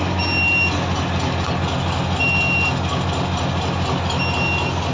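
Ten-wheeler truck's diesel engine idling, with three short high beeps about two seconds apart from the cab's low-air-pressure warning while the air tanks build pressure.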